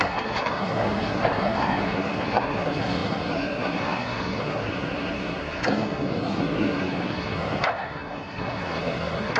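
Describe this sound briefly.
Liebherr 974 demolition excavator's diesel engine running under load while its jaw attachment bites and tears the steel wall of an oil tank.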